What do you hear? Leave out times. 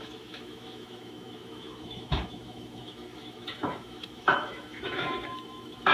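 Steady low room hum.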